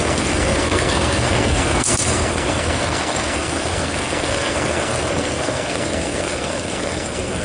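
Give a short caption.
Pan of fish fillets and vegetables simmering in broth, giving a steady soft bubbling hiss.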